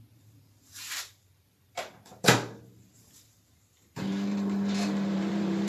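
A brief rustle, then two sharp knocks as the microwave oven door is shut. About four seconds in, the Dawlance microwave oven starts running on high power with a steady low hum.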